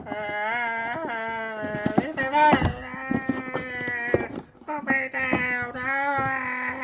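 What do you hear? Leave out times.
A person's voice drawn out in long, quavering wordless wails.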